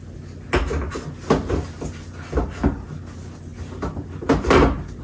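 Knocks and scrapes of a column speaker section being fitted into the top of its subwoofer base, about eight short handling sounds in a row. The loudest comes near the end.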